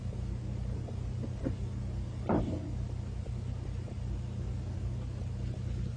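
A single sharp knock, like a hard case being handled, about two seconds in, preceded by a faint tap, over a steady low hum.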